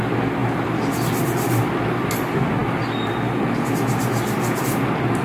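Paintbrush strokes on paper, heard as faint scratchy swishes now and then, over a steady low background hum.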